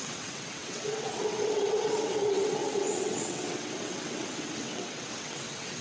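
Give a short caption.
Rainforest ambience.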